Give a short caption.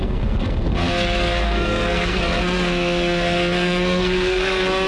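Race car engine heard from inside the cockpit under hard acceleration, its pitch climbing steadily through each gear.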